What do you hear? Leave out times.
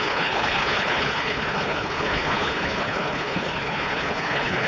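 Jet airliner engines running steadily, an even rushing noise with a faint high whine.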